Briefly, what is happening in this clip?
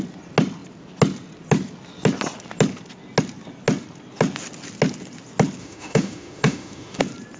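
Axe chopping into the base of a small tree trunk.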